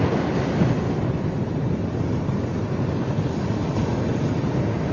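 Steady low rushing noise of surf and wind buffeting the phone's microphone.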